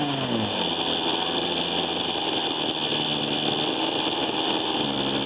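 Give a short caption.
Webra 61 two-stroke glow engine with a tuned pipe, driving a RamTec ducted fan, running fast with a steady scream.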